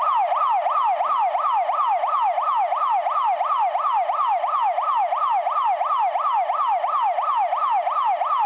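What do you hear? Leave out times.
Fire engine siren running a fast yelp: one loud tone sweeping rapidly up and down over and over at a steady rate.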